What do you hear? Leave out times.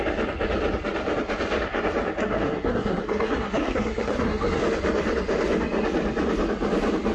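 A steam train approaching and passing close by.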